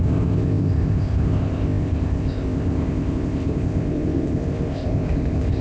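City bus in motion, heard from inside the cabin: a steady low rumble of engine and road with a droning engine hum whose pitch shifts slightly as it drives.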